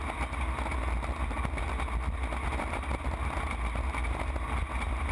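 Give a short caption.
Racing jet boat's engine running steadily at high speed, a loud unbroken drone from the open cockpit. Heavy wind rumble buffets the microphone.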